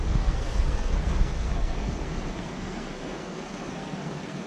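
Steady rush of water flowing in a stream, with a low rumble underneath for about the first two seconds.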